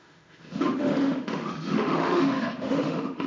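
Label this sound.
leopard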